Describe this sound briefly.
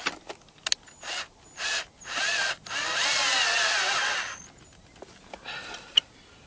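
Cordless drill run in several short trigger bursts.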